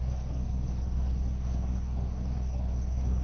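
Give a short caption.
Kenworth truck's diesel engine heard from inside the cab while driving on the highway: a loud, steady low drone.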